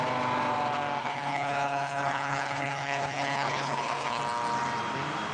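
A pack of kei-class race cars driving past on the circuit, with several small engines running hard and their notes overlapping.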